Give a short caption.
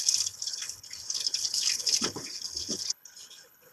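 Tap water running and splashing over a wooden pestle and clay mortar bowl as they are rinsed.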